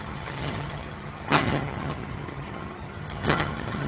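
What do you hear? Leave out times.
Low steady rumble of a diesel railcar idling at the station.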